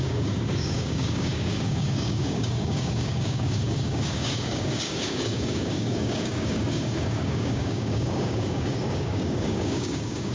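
Train running across a steel truss bridge, heard from on board: a loud, steady low rumble of wheels on rails with some rattling clatter.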